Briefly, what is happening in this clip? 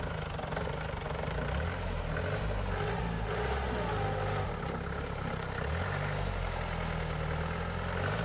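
Old army jeep's engine running and revving repeatedly, its pitch rising and falling, as it is driven on loose dirt with soil weighting its rear; the rear tyres slip on the dirt and the front wheels do not lift.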